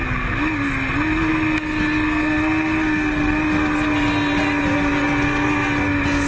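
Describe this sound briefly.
Kawasaki Ninja 650R's parallel-twin engine running hard at high revs, heard from a camera mounted on the bike, with wind noise over the microphone.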